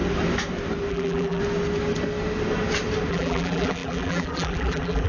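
Cabin noise inside an Airbus A380-842 rolling on the ground: a steady hum from its Rolls-Royce Trent 970 engines, a low rumble, and a tone that creeps slowly higher in pitch. Short knocks or rattles come about once a second.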